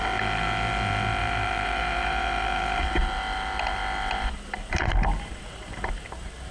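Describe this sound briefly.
Small RC car's electric motor and gearing whining, the pitch rising and falling with speed, over a loud rumble of its wheels rolling on concrete.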